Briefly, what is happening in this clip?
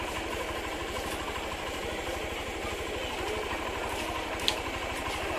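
Motorcycle engine idling steadily, with a fast, even beat of firing pulses, while the bike stands still.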